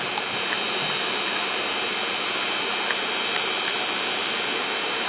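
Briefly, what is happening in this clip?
Steady hiss and hum of a running aquarium filter.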